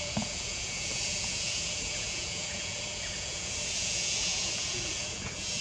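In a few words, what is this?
insects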